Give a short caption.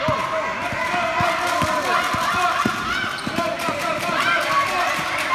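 A basketball bouncing on a court during a youth game, amid overlapping children's and spectators' voices and shouts.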